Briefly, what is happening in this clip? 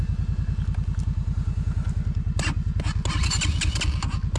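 GR8 four-stroke enduro motorcycle engine idling with an even, rapid beat.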